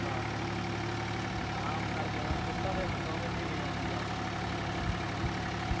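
Tractor engine running steadily under load while puddling a flooded paddy field, heard faintly as an even low hum. It cuts off abruptly right at the end.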